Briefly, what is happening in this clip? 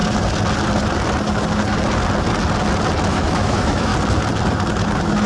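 Light aircraft's engine and propeller running steadily in cruising flight, heard from on board as an even drone.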